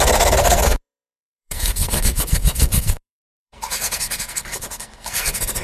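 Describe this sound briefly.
Pencil scratching on paper in six separate strokes with short silences between them.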